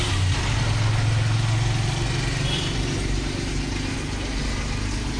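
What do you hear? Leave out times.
Busy background noise: a steady low hum and rumble with indistinct voices of people around.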